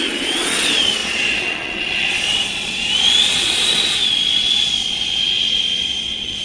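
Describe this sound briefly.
Electric ducted fan of a 12S HSD Jets Super Viper RC jet whining as the jet taxis on grass.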